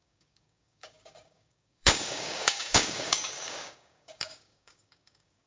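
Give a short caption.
Loud gunshots from a long gun fired at a cowboy action shooting stage.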